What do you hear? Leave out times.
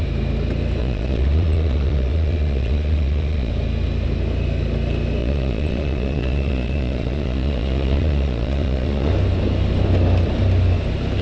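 2011 Polaris Sportsman 850 Touring ATV's engine running at low revs on a downhill gravel track, its note stepping up and down with the throttle, with tyres crunching over gravel beneath it.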